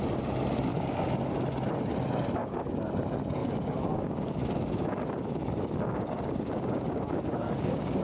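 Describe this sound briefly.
Royal Navy AgustaWestland AW101 Merlin helicopter flying low past, its three turboshaft engines and main rotor making a steady, unbroken noise.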